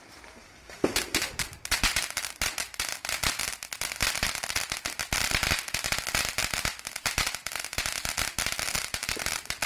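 Small ground fountain fireworks spraying sparks. A softer hiss gives way, about half a second in, to a dense, rapid crackle of many sharp little pops that goes on steadily.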